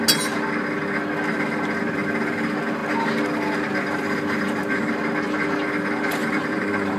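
Steady hum and whir of a suspended monorail ride car's drive running along its overhead track, with a sharp click about a third of a second in and a fainter one near six seconds.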